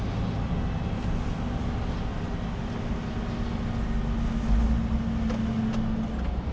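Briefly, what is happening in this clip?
Scania S460 truck's 13-litre straight-six diesel running under way, heard from inside the cab together with steady road and tyre noise.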